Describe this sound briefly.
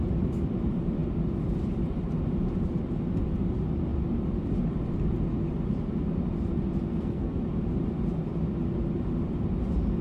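Steady cabin noise of an Airbus A321's CFM56-5B turbofan engines at taxi power, heard from a seat over the wing. The airliner rolls along the taxiway with a low rumble and a steady droning tone.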